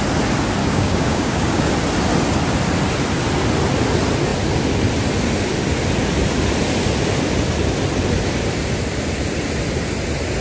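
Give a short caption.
Huka Falls on the Waikato River.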